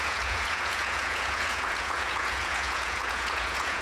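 Conference audience applauding steadily: many pairs of hands clapping at once.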